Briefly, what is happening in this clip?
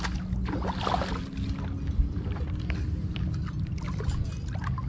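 Water splashing in short bursts as a hooked bass thrashes at the surface.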